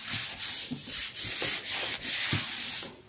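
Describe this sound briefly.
Paper being handled with light taps and rustles.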